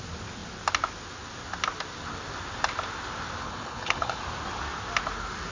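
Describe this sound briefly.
Laptop keys being typed, sparse irregular clicks.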